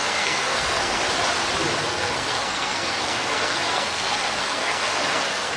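Steady rush of running water from a water feature, an even hiss-like noise without breaks.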